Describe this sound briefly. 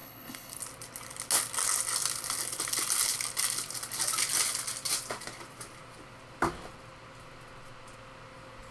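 A trading-card pack wrapper being torn open and crinkled in several bursts.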